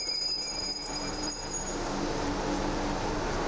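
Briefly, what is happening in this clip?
Steady mechanical hum and hiss of workshop background noise.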